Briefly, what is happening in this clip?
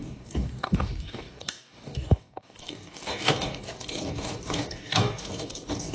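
Keys jangling and clicking against a door lock as the front door is unlocked, with scattered knocks and rattles.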